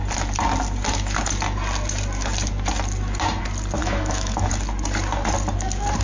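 Boiled chana dal being mashed by pressing and rubbing it with a steel cup through a perforated steel sieve: irregular scraping and light metal clicks, with a few sharper knocks of steel on steel.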